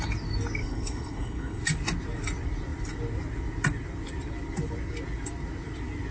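A few light clicks and taps from small kitchen items being handled, the sharpest about two seconds in and again near four seconds, over a low steady hum.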